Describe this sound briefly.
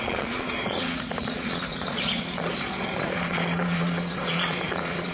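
Several songbirds singing and chirping in spring woodland, over footsteps on a dirt trail.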